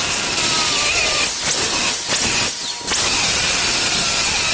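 Corded angle grinder running with its disc cutting into steel plate. Its sound drops briefly a few times as the disc eases off the metal.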